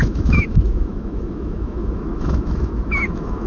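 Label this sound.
bird foraging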